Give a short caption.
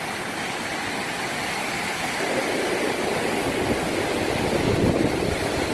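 Small Black Sea waves breaking in the shallows and washing up a sandy beach as a steady rush of surf.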